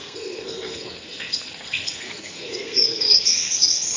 Soundscapes > Nature
Ambient soundscape of a Polish forest. Recorded in Poland, this track features various birdsong and natural background sounds typical for a forest environment. No human noise or mechanical sounds. Effects recorded from the field.